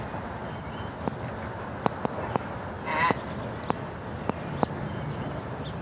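Corgi giving one short, high whine about halfway through, with a dozen scattered sharp light clicks around it.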